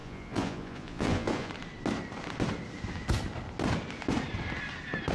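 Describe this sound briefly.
Fireworks display.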